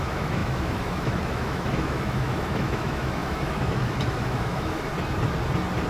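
Steady, loud drone of running ship's machinery with a low hum that does not change.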